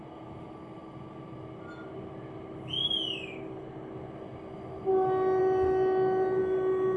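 Horn of the Batara Kresna railbus sounding one steady blast of about two seconds, starting about four and a half seconds in, as the departure signal at the station. Before it, the standing railbus's engine hums steadily, and a brief high whistle rises and falls about two and a half seconds in.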